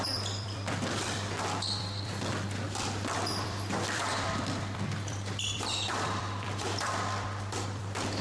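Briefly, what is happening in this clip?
Squash rally: repeated sharp thuds of the ball off rackets and the walls, with short high squeaks of shoes on the court floor, echoing in a large hall.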